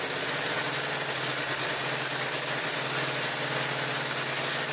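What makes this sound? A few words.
ATV engine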